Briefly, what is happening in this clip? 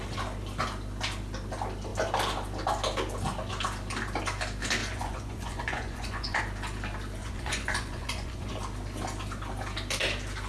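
An American Bully dog chewing and crunching chicken bones: irregular crunches and clicks.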